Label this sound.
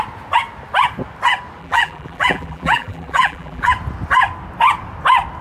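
dog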